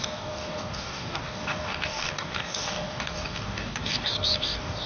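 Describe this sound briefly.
Cat chewing dry kibble: irregular bursts of crisp crunching clicks, coming in clusters with short pauses between.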